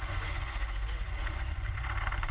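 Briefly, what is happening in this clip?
31 hp Mudbuddy Hyperdrive mud motor running steadily, pushing a boat along at cruising speed.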